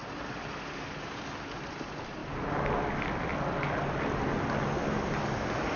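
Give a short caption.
City street traffic.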